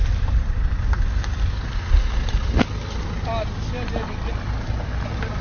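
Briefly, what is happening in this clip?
Wind buffeting the microphone, an uneven low rumble, with faint distant voices.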